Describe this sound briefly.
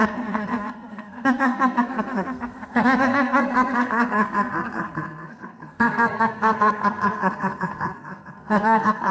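Horror-style kuntilanak ghost laugh.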